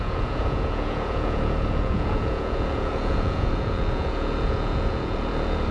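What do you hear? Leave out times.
Motor scooter riding along in traffic: a steady engine drone with a held whine, and wind rumbling on the microphone.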